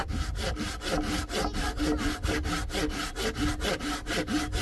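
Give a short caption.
Hand saw cutting into a wooden log in steady, evenly repeated strokes, the blade ringing with a pitched rasp as it rubs through the wood.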